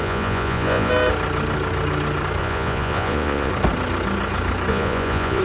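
Tractor engine running steadily, with a simple tune of short held notes playing over it.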